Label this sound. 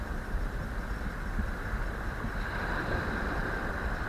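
surf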